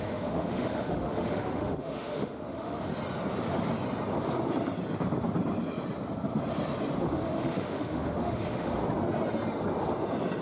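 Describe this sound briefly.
Double-stack container well cars of a freight train rolling past close by: a continuous loud rumble and rattle of steel wheels on rail, broken by a few sharp clanks.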